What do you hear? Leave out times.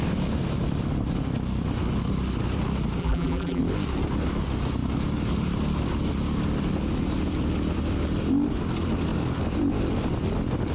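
2016 KTM 500 EXC's single-cylinder four-stroke enduro engine running steadily under way, its pitch holding fairly even.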